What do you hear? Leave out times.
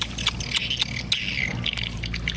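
Hands splashing and sloshing in shallow muddy water while grabbing for a fish among water plants, a quick irregular run of small splashes.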